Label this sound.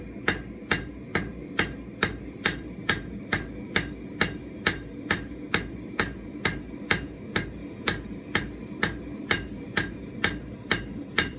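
blacksmith hammer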